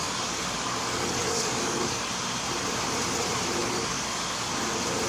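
Milling machine running steadily as its cutter mills the helical thread of a traverse shaft.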